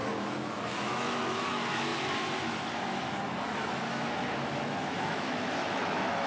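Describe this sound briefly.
Several BriSCA F1 stock cars' V8 engines running at race speed together, a continuous loud engine noise that stays steady throughout.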